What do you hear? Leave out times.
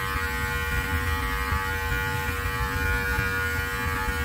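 Electric beard clippers running with a steady, even hum as they trim stray flyaway hairs from a long beard.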